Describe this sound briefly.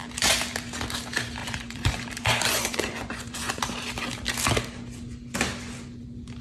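A Pokémon card booster pack's foil wrapper being torn open and crinkled by hand.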